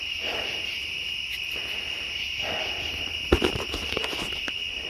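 Crickets chirping in a steady high chorus, with a few soft clicks and taps a little past halfway.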